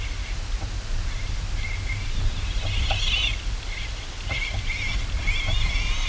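Wind buffeting the microphone as a steady low rumble, with short wavering high chirps coming and going over it and a few faint clicks.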